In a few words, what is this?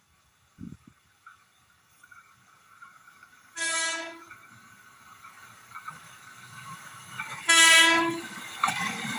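train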